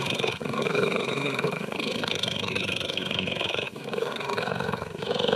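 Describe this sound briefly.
Cheetah purring at close range.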